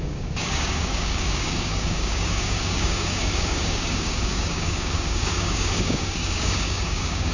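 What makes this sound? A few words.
wind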